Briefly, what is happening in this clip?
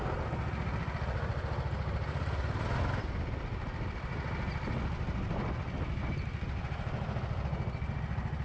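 Racing car engines running on a circuit in a loud, unbroken din.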